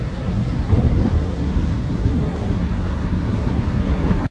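Wind buffeting the microphone, a rumbling, fluctuating noise over outdoor street ambience. The audio cuts out abruptly for a moment near the end.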